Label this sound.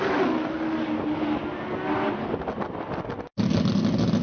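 race car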